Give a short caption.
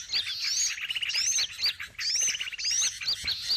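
Bird-lure recording of a noisy crowd of small birds with sooty-headed bulbuls mixed in, chattering over one another.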